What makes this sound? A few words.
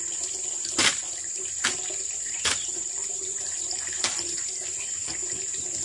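running water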